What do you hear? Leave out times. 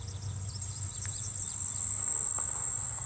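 Insect chorus in weedy meadow, a steady high-pitched trill that never stops.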